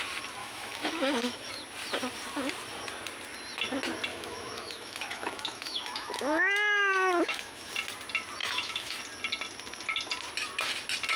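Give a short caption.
A cat meowing.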